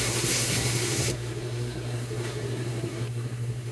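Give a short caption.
Sliced onions frying in hot oil in a pan.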